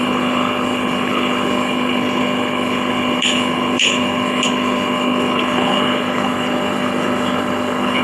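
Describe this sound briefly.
Steady hum of running aquarium equipment, with several constant tones.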